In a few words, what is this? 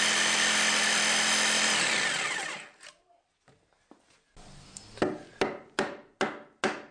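mallet and chisel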